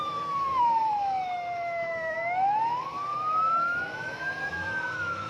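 Emergency vehicle sirens responding to a fire: one loud siren in slow wail mode glides down, rises about halfway through, then falls again. A second, fainter siren wails out of step with it.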